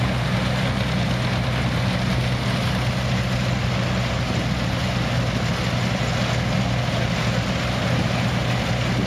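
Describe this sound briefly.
Belt-driven antique threshing machine running steadily as it threshes wheat: a constant low hum under a broad rushing noise.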